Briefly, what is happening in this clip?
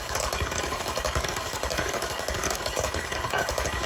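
KitchenAid electric hand mixer running, its beaters working an egg into thick cream puff dough in a stainless steel bowl, with frequent irregular clicks and knocks of the beaters against the bowl.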